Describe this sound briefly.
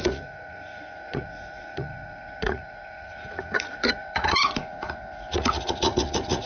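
Hand router plane paring thin shavings off a tenon cheek in repeated scraping strokes, with sharp clicks and knocks as the plane is set down and its blade depth adjusted.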